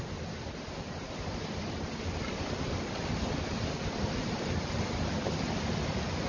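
Steady rush of a fast-flowing river, with wind buffeting the microphone in a low rumble.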